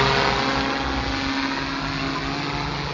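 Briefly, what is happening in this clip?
Brushless electric motor and propeller of an RC paramotor, running as a steady hum.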